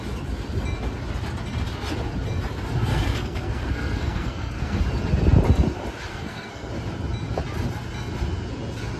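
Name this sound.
freight train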